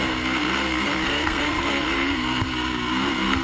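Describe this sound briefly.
Polaris Outlaw race quad's single-cylinder four-stroke engine run hard, its revs rising and falling constantly with the throttle over whooped-out cinders. There are occasional sharp knocks from the bumps.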